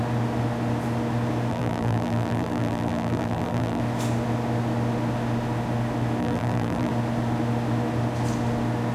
Household Air Conditioner Window Mounted 02
Household Air Conditioner Window Mounted
Conditioner, Household, Mounted, Window